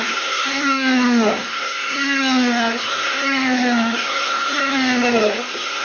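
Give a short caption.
Oscillating cast saw cutting through a leg cast with a loud, steady whine.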